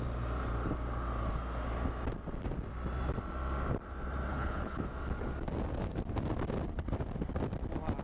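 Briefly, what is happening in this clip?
BMW R1200GS Adventure's boxer-twin engine running steadily at cruising speed, with wind rushing over the helmet camera's microphone.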